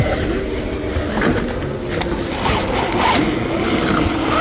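Electric motor and gearbox of an RC rock crawler whining, the pitch rising and falling with the throttle, with a couple of short knocks or scrapes as it climbs.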